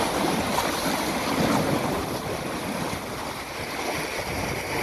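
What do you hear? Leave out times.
Sea waves washing into a rocky cove, foaming against the rocks and draining back.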